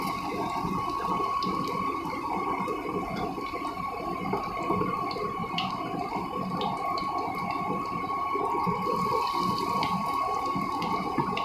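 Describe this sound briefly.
Battered pumpkin flowers deep-frying in hot mustard oil.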